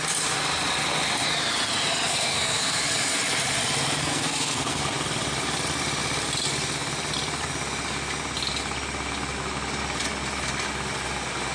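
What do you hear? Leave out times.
Diesel engine of a Hino truck heavily loaded with logs, running under load as the truck approaches.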